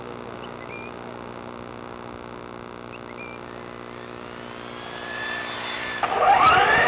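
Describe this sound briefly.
Electric RC model motor whining with a steady pitch.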